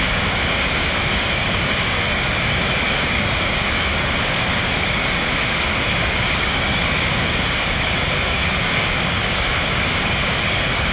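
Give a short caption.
Loud, steady rush and roar of a whitewater rapid, water pouring over a rocky drop.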